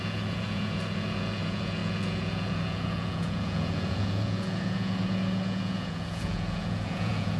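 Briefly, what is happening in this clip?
Heavy farm machine's engine running steadily at a near-constant pitch.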